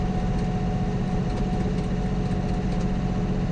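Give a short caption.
Kioti tractor's diesel engine running steadily, heard from inside the tractor's cab, with a thin steady whine above the engine note.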